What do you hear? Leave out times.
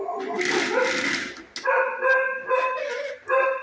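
A dog barking repeatedly, about ten barks at an uneven pace.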